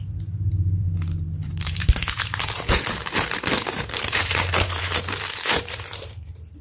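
Thin clear plastic wrapping crinkling as hands peel it off a small plastic toy ball, a dense crackling that starts about a second in and stops about five seconds later.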